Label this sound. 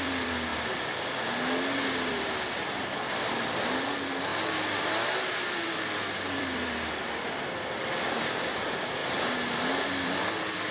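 car engine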